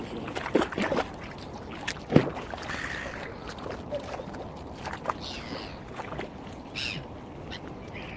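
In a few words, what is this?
waterfowl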